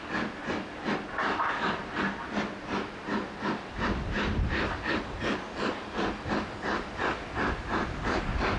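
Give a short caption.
Midland 4F 0-6-0 steam locomotive 43924 working under steam, its exhaust beating in a steady, even rhythm with steam hiss. The beats grow louder and sharper as the engine approaches.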